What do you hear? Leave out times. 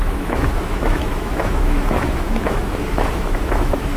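Footsteps walking at a steady pace on a paved stone street, a continuous run of light steps.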